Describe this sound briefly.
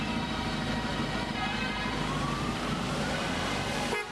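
Parade motorcycles' engines running steadily.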